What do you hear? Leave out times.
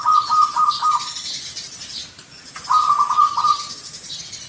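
Caged zebra doves (perkutut) cooing in pulsed, rolling phrases.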